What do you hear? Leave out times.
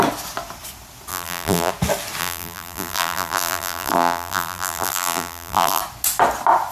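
Cardboard phone-box packaging being handled and set down: a run of scattered taps, knocks and short rustles.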